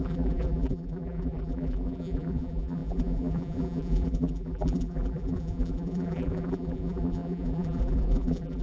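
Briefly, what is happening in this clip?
Wind rumbling on the microphone of a bike-mounted camera, over steady tyre and road noise from a bunch of racing bicycles at speed, with a few brief dips in level.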